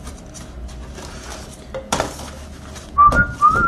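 Packaging and a plastic disc case rustling and clicking as they are handled, with a sharp knock about two seconds in. Near the end comes a person's whistling, a short high note and then a longer one that rises and falls.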